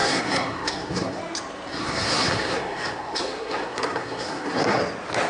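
Craft knife blade drawn through a leather strip against a steel ruler on a cutting mat, in several short scratchy strokes, with a few sharp clicks in between.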